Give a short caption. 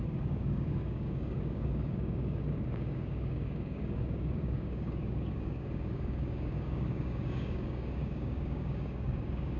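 Steady engine and road noise from inside a moving vehicle's cabin, a continuous low rumble.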